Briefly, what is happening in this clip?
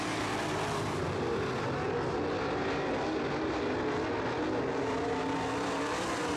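A field of dirt-track modified race cars running laps on a dirt oval, their V8 engines loud and continuous, the engine notes wavering up and down as the cars go around.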